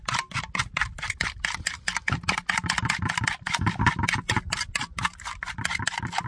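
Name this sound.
spoon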